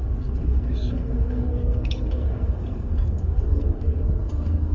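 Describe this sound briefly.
Dog harness being unbuckled and slipped off a puppy: scattered light clicks and rustles of the buckle and straps, over a steady low rumble and a faint hum.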